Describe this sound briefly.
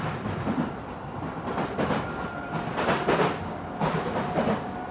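Odakyu 3000 series electric train heard from inside the passenger car while running and picking up speed.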